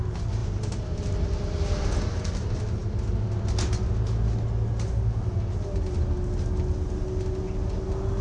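Cabin noise inside a double-decker bus on the move: a steady low engine and road rumble with a droning tone that drifts slightly up and down in pitch, and scattered rattles and clicks from the bodywork, one sharper knock about three and a half seconds in.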